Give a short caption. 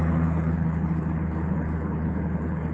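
Nissan Patrol TD42T's 4.2-litre inline-six turbo diesel, breathing through a 3-inch straight-through exhaust, heard from inside the cabin while driving.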